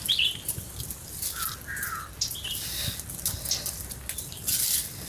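A small open fire of dry leaves crackling, with sharp clicks and brief hissing flare-ups, while a few short bird chirps sound now and then, about three in the first half.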